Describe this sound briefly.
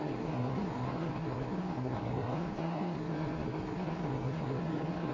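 Bombardier Q400 turboprop engine and propeller running steadily while the airliner taxis, heard from inside the cabin: a loud, even drone with several steady humming tones.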